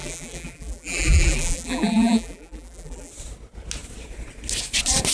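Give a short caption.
Handling noise from a phone being moved about: two heavy thumps and rubbing on the microphone.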